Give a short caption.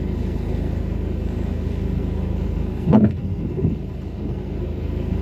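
Car engine idling steadily, heard from inside the cabin while the car waits at a light, with an even low hum.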